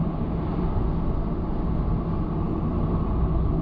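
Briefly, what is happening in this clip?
Steady low rumble of a car driving along a city street, engine and tyre noise heard from inside the cabin.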